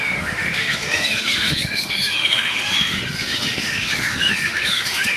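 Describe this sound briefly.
White-rumped shamas (murai batu) singing, several birds at once: a dense, unbroken run of quick whistles, chirps and rattling trills. Crowd noise runs underneath.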